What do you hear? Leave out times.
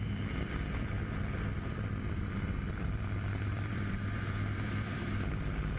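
Light aircraft engine and propeller droning steadily in cruise flight, with a strong rush of airflow over the exposed cockpit.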